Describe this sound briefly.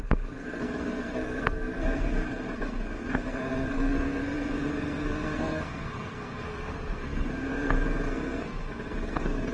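KTM 300 XC two-stroke dirt bike engine running through the gears on a trail ride, its pitch rising and falling as the throttle is rolled on and off. Scattered knocks and clatter come from the bike going over rocks and bumps.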